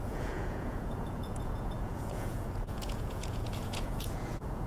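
A low steady hum with light handling sounds of a wet paintbrush being worked on an ink pad and paper, including a run of faint ticks and taps about two and a half seconds in.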